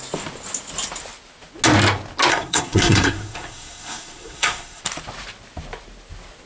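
Muffled thumps and footsteps of black leather lace-up shoes stepping onto a rag rug: half a dozen separate knocks, the loudest about two seconds in.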